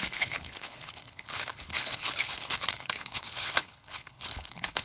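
Clear plastic bag crinkling and crackling in irregular bursts as hands work it open around a small jewelry box.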